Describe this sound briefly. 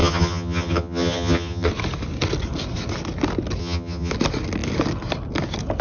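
Origami paper crinkling and rustling as it is folded and creased by hand, an irregular run of small crackles throughout.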